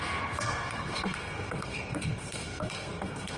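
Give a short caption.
Table tennis rally.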